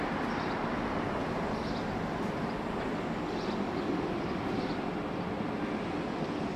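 Steady city street background noise, mostly the drone of passing traffic, with faint light ticks about once a second.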